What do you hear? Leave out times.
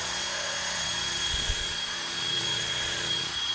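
Battery-powered drill spinning a buffing wheel against a plastic kayak hull: a steady motor whine with the wheel rubbing on the plastic. The sound steps abruptly quieter and louder a few times.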